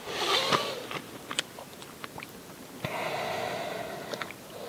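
Hands moving in shallow lake water at a rocky shoreline: soft splashing and trickling with a few small clicks, a little louder from about three seconds in.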